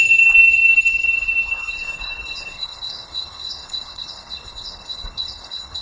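A single bright chime struck once as an end-card sound logo, ringing and fading away over about three seconds. Faint, high, irregular chirps follow it.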